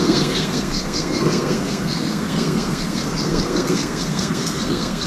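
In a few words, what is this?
ambience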